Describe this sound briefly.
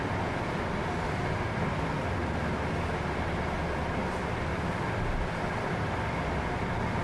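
Steady low rumbling background noise.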